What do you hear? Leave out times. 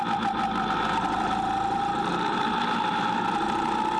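Go-kart engine running loud and steady.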